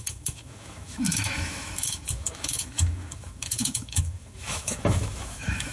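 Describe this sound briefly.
Ratchet wrench clicking in short runs of sharp clicks on its back-swings as the 14 mm hex plug is tightened into a Mercedes C300's rear differential.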